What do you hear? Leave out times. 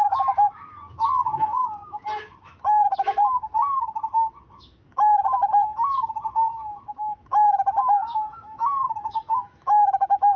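Zebra dove (perkutut) cooing.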